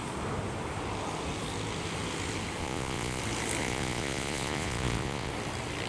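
A distant engine's steady low rumble under outdoor background noise.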